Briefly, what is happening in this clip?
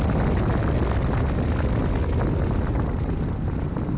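KTM 1290 Super Adventure R's V-twin engine pulling the motorcycle up to highway speed, with heavy wind rushing over the handlebar-mounted microphone.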